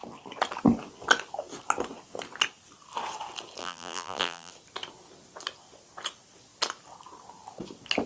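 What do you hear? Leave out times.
Close-miked chewing and biting of poori (puffed fried bread) by two people eating by hand: an irregular, continuous run of short crunchy mouth clicks.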